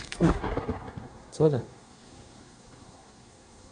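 A loud thunderclap right at the start, rumbling away over about a second, followed by steady rain.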